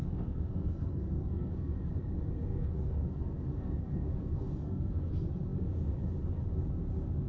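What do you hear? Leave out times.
Steady low rumble of a BLS RABe 515 electric multiple unit running along the track.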